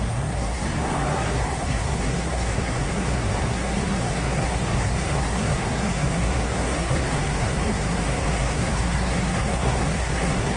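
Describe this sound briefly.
Inside the cabin of a 2016 Ford Focus RS at track speed: the turbocharged 2.3-litre four-cylinder runs under throttle against steady wind and road noise.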